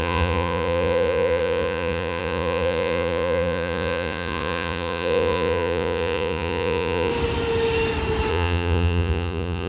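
Boeing 777-300ER's GE90 turbofan engines running at high thrust: a loud, steady jet roar with a whine that slowly falls in pitch over the second half.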